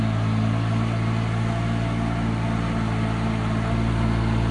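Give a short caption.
Fiori Miniload 1200 mini loader's engine running at a steady speed as the loader drives slowly toward the listener, growing gradually louder.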